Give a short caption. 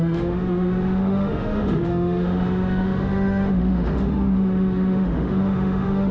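Ford Fiesta R5 rally car's turbocharged four-cylinder engine at full stage pace. Its note climbs under acceleration and drops back again and again as it shifts and brakes, with a few sharp cracks along the way.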